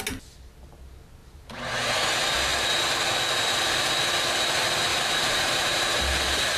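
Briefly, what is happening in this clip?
A push broom scraping and knocking on a wooden stage sub-floor.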